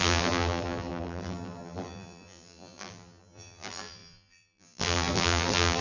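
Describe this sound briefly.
Roof-mounted M2 .50-calibre heavy machine gun firing two short bursts.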